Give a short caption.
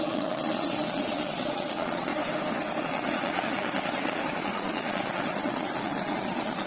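Tractor-driven paddy multicrop thresher running under load as paddy is fed in. The tractor's engine and the thresher's drum and blower make one loud, steady mechanical drone with a constant hum.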